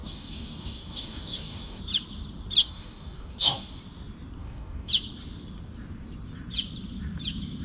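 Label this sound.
bird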